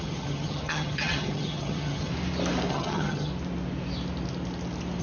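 Two quick metallic clinks about a second in, then ground spinach paste poured from a steel bowl into the frying masala in a pan, with a faint sizzle.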